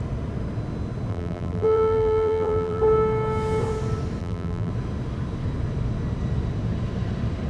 Yonge St, Toronto, ON, Canada - Yonge street crossing / stranded train
Yonge street crossing with two stranded trains.
Uši Pro + ZoomH6
Ontario, Canada, 28 November 2021, 08:25